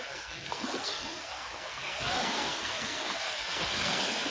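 Shallow sea water lapping and washing at the shore, a steady rushing wash that grows louder about two seconds in.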